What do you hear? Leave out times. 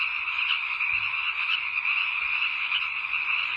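A dense chorus of frogs calling, steady and unbroken.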